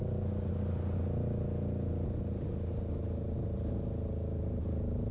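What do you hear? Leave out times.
A motorcycle's engine drones steadily at cruising speed, heard from on the bike while riding.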